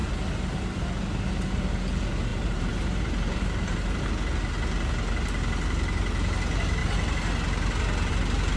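Steady low rumble of city traffic: car and truck engines idling and creeping along in a slow jam close by.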